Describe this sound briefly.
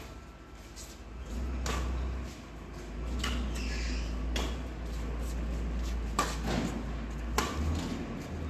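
Badminton rally.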